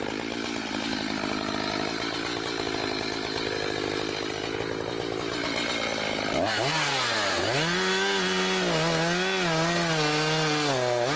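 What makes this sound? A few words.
chainsaw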